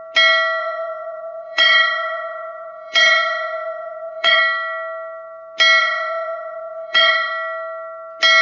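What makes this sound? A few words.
bell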